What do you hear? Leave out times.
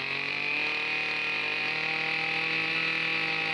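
Maru 23 cc two-stroke brush cutter engine revved up to high speed and held there.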